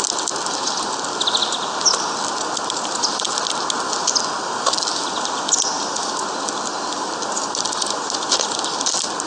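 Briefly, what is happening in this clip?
A great tit pecking at peanuts through a mesh feeder bag.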